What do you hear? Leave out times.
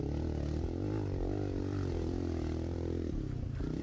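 Kawasaki KLX 140L's four-stroke single-cylinder engine running hard, its revs rising and falling again and again with the throttle, with rattling and scraping as the dirt bike goes over rough trail.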